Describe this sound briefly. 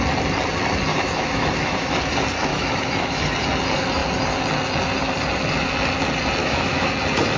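Heavy stone-crusher machinery running steadily: a continuous engine drone.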